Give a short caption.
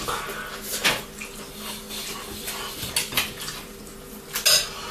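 Close-miked chewing and wet mouth sounds of people eating with their hands, with scattered small clicks of fingers and cutlery on plates.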